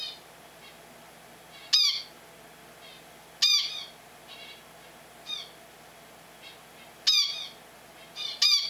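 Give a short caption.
A finch calling.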